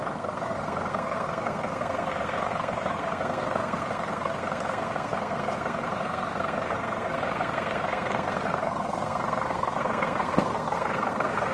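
Engine of the truck carrying a hydraulic post driver, idling steadily, with a couple of light knocks near the end.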